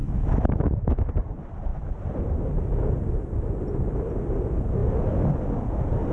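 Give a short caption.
Wind buffeting the camera microphone on a tandem paraglider in flight: loud, low, steady noise that thins briefly a few times.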